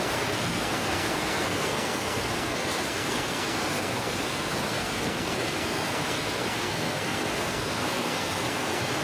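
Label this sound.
factory machinery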